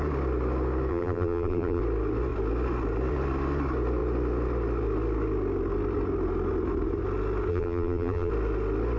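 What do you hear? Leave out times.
Off-road dirt bike engine running hard under a rider, its revs rising and falling as it is ridden through the course, heard close up from an onboard camera.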